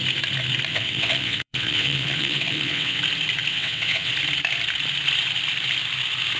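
Blended spice paste and ground chilli sizzling in hot oil in a wok: a steady frying hiss over a low hum, cut off for an instant about a second in.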